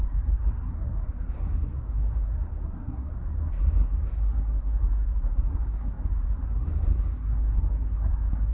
construction site, inside pvc pipe
urban rumour filtered through a pvc pipe found in a construction site. some nearby guards got curious and eventually kicked the recordist out of there...
Madrid, Spain, November 2010